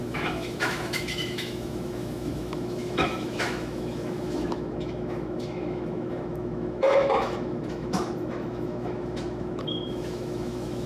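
Scattered clinks and clatters of dishes and cutlery, with one loud knock and short rattle about six and a half seconds in, over a steady faint hum.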